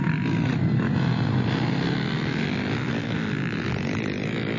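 Four-valve, four-stroke underbone motorcycle engines revving hard in a dirt-track race, their pitch rising and falling as the riders work the throttle.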